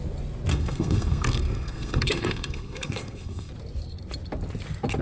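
Screen door being opened and swinging, rattling: a run of clicks, rattles and knocks, the loudest a few sharp knocks about two seconds in.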